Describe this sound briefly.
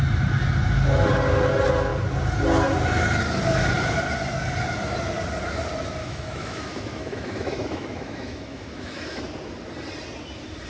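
A train running through the station.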